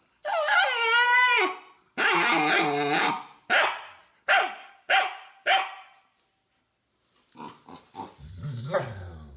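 A puppy scolding with a run of vocal complaints: a wavering, howl-like whine, a longer rough bark, four short sharp barks about half a second apart, then a low growl falling in pitch near the end.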